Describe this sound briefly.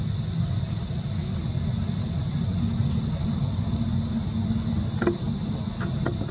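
Steady, high-pitched drone of insects, unbroken, over a low background rumble.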